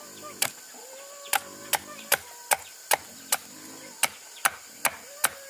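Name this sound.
chopping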